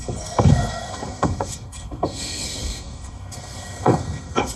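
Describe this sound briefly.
Tools and metal parts handled on a wooden floor: scattered knocks and clunks.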